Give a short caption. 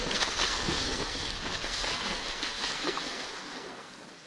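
Water splashing as a hooked striped bass thrashes at the surface in the shallows, over small waves washing on a pebble shore.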